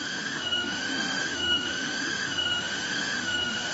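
Steady high-pitched insect drone from the forest, swelling in regular pulses about once a second.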